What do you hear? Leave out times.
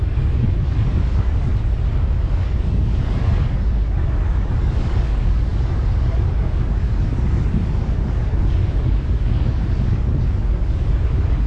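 Steady wind buffeting the microphone over the rush of water from a Staten Island ferry under way.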